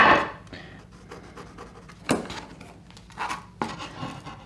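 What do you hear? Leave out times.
Hand plane run on its side along a wooden shooting board, its blade slicing shavings off the edge of the wood.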